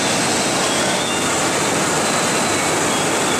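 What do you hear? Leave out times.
Textile mill machinery running: a loud, steady, even din with a few faint high tones in it.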